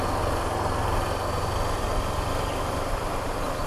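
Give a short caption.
Motorcycle cruising at a steady speed, its engine running under a constant rush of wind on the microphone. The sound is loud and even throughout, with a heavy low rumble.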